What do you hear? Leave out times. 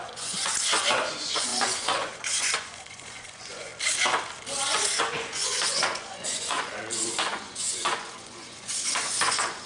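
Servo-driven hexapod walking robot stepping across a desk.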